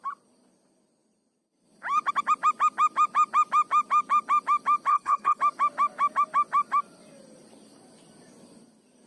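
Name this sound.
zebra dove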